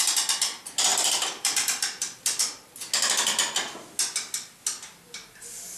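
Ratchet on a leg-split stretching machine being cranked to spread the leg bars wider, the pawl clicking rapidly in several quick runs.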